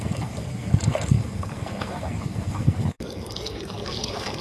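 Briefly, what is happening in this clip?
River water lapping and trickling around a person standing waist-deep, with a few brief sharp ticks.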